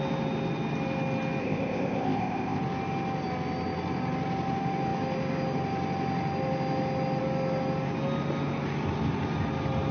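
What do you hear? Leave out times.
JCB 3DX backhoe loader's diesel engine running steadily while the backhoe arm works the garbage heap, its pitch wavering slightly with the load.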